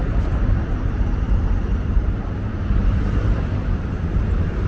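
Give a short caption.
Steady road traffic noise from cars passing on a busy multi-lane road.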